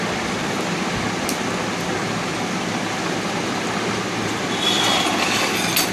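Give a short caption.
Steady fan-like hiss of the room, with a few small sharp metallic clicks of a metal spatula and soldering iron tip against a phone circuit board while the charging socket is worked loose.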